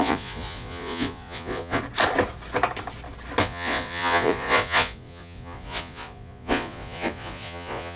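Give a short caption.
Plastic wrapping on a box of trading cards being torn and crinkled, in irregular crackles, while the card packs inside are handled.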